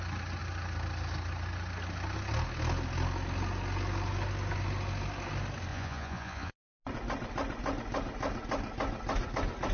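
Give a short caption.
Tractor diesel engine running with a steady low hum that dips and swells a few times.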